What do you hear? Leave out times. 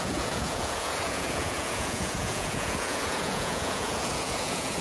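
Creek water running over rocks.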